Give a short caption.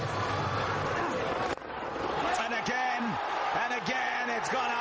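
Cricket stadium crowd noise, with many short whoops from spectators that rise and fall in pitch over a steady din.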